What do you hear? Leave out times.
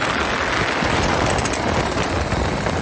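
Harley-Davidson Shovelhead V-twin engine of a custom chopper running, loud and steady.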